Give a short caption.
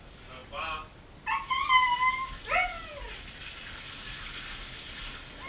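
Siberian husky pups vocalizing in their drawn-out, whining husky 'talk': about five calls, some held steady and some sliding down in pitch.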